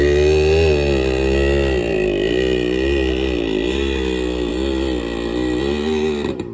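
Yamaha RX100's two-stroke single-cylinder engine revving under load as it tows a tractor by rope, its pitch rising and falling with the throttle. The engine sound drops away suddenly about six and a half seconds in.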